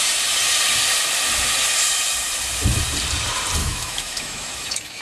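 Milk poured into a hot saucepan of butter-and-flour roux, hissing and sizzling as it hits the hot pan, the hiss slowly dying down. A couple of soft low thumps come about three and four seconds in.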